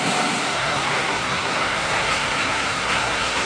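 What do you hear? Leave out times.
Steady engine and machinery noise, its character changing abruptly several times.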